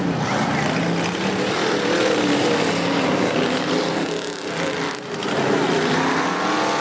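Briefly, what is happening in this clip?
A 4x4 mud truck's engine revving hard as it churns through a mud pit, its pitch rising and falling over and over.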